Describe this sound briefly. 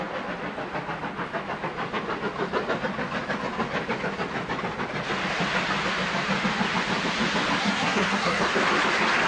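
Double-headed steam locomotives, BR Standard Class 7 4-6-2 No. 70000 Britannia leading, working a passenger train under steam. A rapid, continuous beat of exhaust chuffs grows steadily louder as the train approaches.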